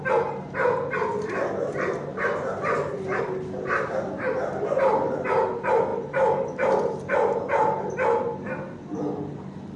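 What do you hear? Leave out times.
Dogs in an animal shelter's kennels barking repeatedly.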